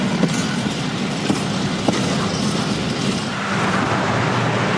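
Freight train of container flat wagons rolling past close by, a steady rumble and rush with a few sharp clacks of wheels over rail joints. About three and a half seconds in it gives way to a steadier rushing hiss of motorway traffic.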